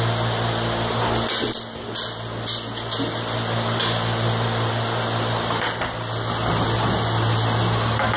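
A tossed poker chip clattering down the stairs: a run of sharp clicks and taps starting about one and a half seconds in and growing sparser, with a few more taps later. A steady low hum runs underneath.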